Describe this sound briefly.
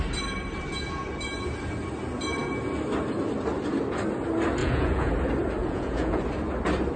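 Calico Mine Train ride cars running along the track, a steady rumble and rattle of wheels on rail.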